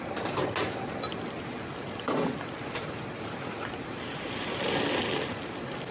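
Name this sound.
cooking pot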